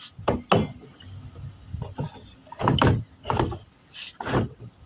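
Irregular knocks, clunks and rustles of gear being handled and fitted into place, in uneven bursts with the loudest knocks just under a second in and around three seconds in.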